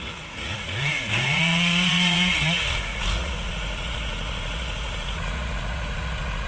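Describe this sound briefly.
Two-stroke chainsaw cutting wood, its engine revving up and dropping back again and again.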